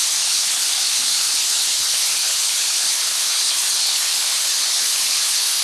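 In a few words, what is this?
waterfall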